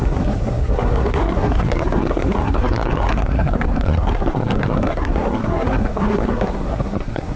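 Wind buffeting the phone's microphone: a loud, irregular rumbling hiss, easing a little near the end.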